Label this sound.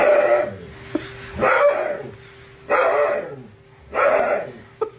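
dog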